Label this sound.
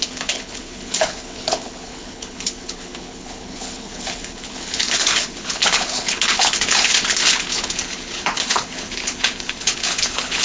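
paper cup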